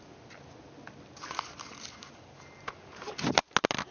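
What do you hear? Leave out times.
Handheld camera being fumbled and dropped. Rustling handling noise on its microphone.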